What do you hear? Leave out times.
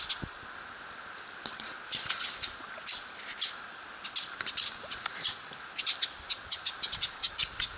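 Red-winged blackbirds calling in a cattail marsh.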